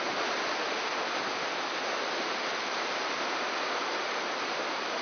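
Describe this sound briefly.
Skógafoss, a 60 m waterfall, making a loud, steady rush of falling water.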